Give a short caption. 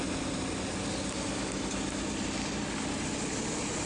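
Engine of a John Deere Pro Gator utility vehicle running as it drives up a road, its pitch rising and falling with speed.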